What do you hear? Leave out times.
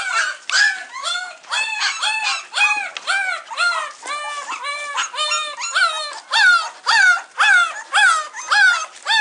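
Young puppies crying.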